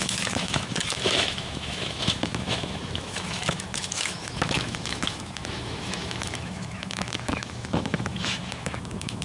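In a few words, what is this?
campfire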